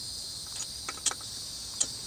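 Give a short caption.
Scattered light clicks and taps of small engine parts being handled while the carburetor and its linkage are fitted to a Predator 212cc engine.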